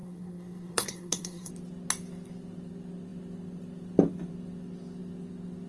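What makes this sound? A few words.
spoon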